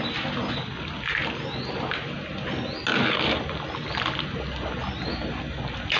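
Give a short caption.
A metal ladle stirring shrimp and vegetable soup in a metal wok, the broth sloshing.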